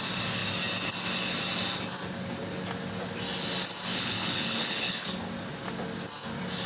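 TIG welding torch tack-welding a mounting bracket onto a stainless-steel motorcycle silencer: a steady machine hum with about six short hissing bursts of the arc.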